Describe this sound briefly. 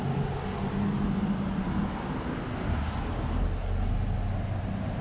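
Road traffic: cars passing one after another on a wide multi-lane street, a steady wash of tyre and engine noise that swells and fades as they go by.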